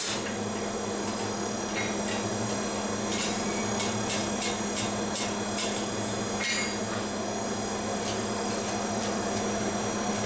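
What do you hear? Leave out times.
Light, irregular metal-on-metal taps and clinks from a ball-peen hammer working a small piece on an anvil, over a steady mechanical hum.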